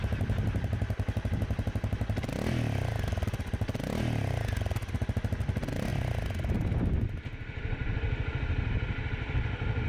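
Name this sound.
motorcycle engine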